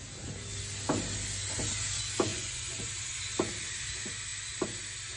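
Automatic corner-connector screw assembly machine running: a steady low hum and a high hiss, with sharp mechanical clacks at an even beat of a little under two a second from about half a second in.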